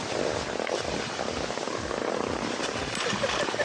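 Skis sliding over packed snow: a steady scraping hiss, with two faint clicks, about a second in and about three seconds in.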